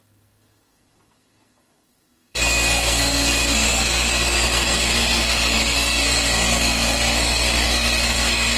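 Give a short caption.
Electric paint polisher buffing car paint at the cutting stage of a paint correction.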